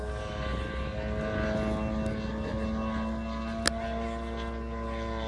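Radio-controlled model airplane's motor and propeller droning steadily in flight, one even tone with a slight waver. A single sharp click about three and a half seconds in.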